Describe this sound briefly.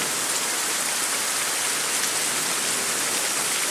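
Steady rain falling in a thunderstorm, an even hiss throughout.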